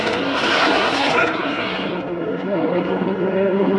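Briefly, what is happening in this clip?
Film soundtrack of a heavy military truck's engine running steadily, with short tyre squeals.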